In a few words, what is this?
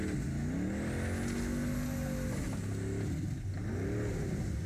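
race car engine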